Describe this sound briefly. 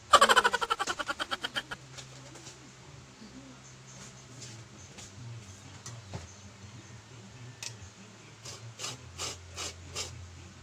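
Light clicks and knocks from hands working at a kitchen table, over a steady low hum.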